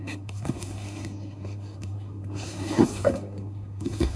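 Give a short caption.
Cardboard modem box and its packaging being opened and handled: irregular sharp taps and knocks with short crinkles and scrapes of cardboard and wrapping. A steady low hum runs underneath.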